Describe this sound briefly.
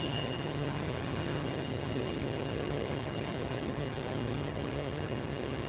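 A dog whimpering in a few short, faint high squeaks over a steady background hiss and low hum.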